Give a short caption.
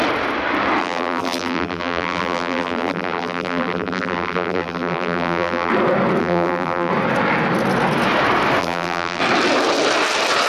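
Military jet taking off and departing, its engine noise continuous and loud.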